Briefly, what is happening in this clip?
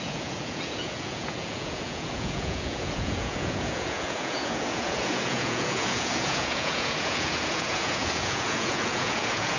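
Small mountain stream splashing down a narrow rocky channel.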